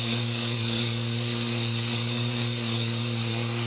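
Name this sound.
drone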